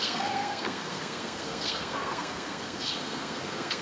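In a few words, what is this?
barn swallow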